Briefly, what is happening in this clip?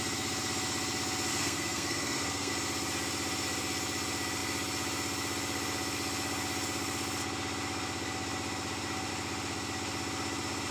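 Sawmill band saw and the stationary engine that drives it, running steadily with an even mechanical drone.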